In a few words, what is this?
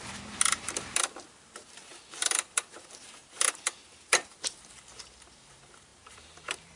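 hand tools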